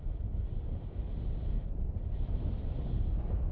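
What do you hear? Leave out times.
Rushing air buffeting the camera microphone on a tandem paraglider in flight: a loud, steady rumble of wind noise.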